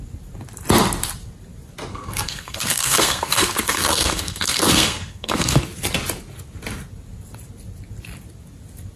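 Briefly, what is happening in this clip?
Plastic piping bag crinkling and crackling as it is squeezed by hand, pressing soft clay out onto slime. The sound comes in two longer stretches, with short bursts between them.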